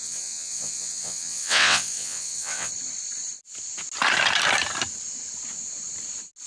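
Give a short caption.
Steady high-pitched chorus of insects.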